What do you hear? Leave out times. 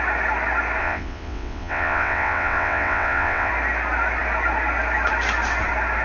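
VARA HF modem data signal over an HF radio during a Winlink connection: a dense, hissy band of warbling tones filling the voice passband.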